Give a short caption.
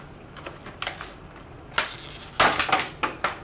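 A tabletop tripod's plastic packaging being opened and handled.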